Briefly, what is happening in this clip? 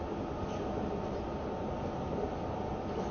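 Singapore MRT train running at speed, heard from inside the carriage.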